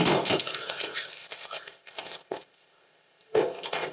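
Metal hand tools (pliers and a pipe wrench) clinking and knocking as they are picked up and set down on a tabletop: a cluster of clicks at the start and another near the end, quiet in between.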